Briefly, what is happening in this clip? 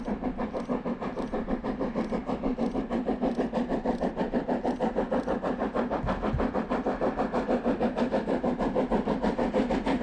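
DR Class 99.23–24 2-10-2T narrow-gauge steam tank locomotive working up a grade with a train, its exhaust beats coming in a rapid, even rhythm and growing steadily louder as it approaches.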